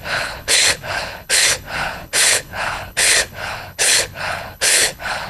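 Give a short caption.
A woman's rapid breath-of-fire breathing.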